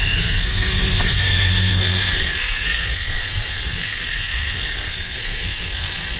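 Small RC helicopter's electric motor and rotor spinning up, then running with a steady high whine that wavers slightly in pitch. Its broken rotor blade is patched with twist ties.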